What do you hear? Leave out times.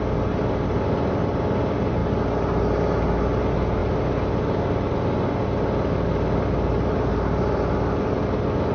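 A steady mechanical hum from a running machine, a constant droning tone over a low rumble that does not change.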